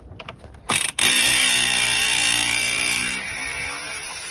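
Cordless electric ratchet spinning out a 10 mm bolt. A few light clicks come first, then the motor starts sharply about a second in. It runs steadily for about two seconds and then carries on more quietly until near the end as the bolt backs out.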